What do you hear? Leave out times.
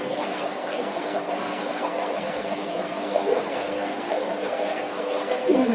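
Low, steady cooing of a dove, going on throughout.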